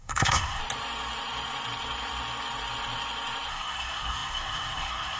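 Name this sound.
background noise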